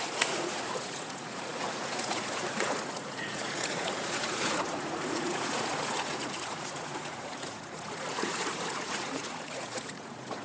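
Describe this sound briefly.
Steady rush of lake water lapping at a rocky shore, with people wading and splashing in the shallows.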